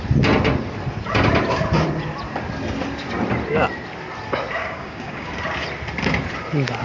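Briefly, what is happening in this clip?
Domestic pigeons cooing in low, repeated bursts.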